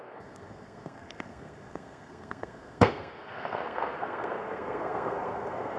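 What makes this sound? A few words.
tank gun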